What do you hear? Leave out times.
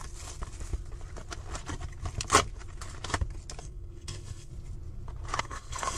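Hands tearing open a box of 2017-18 Upper Deck Ice hockey cards and its foil packs: plastic and paper wrapping crinkling and ripping.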